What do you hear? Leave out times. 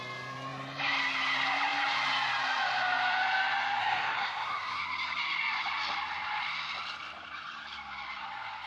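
A car drifting on asphalt: engine revving up and down.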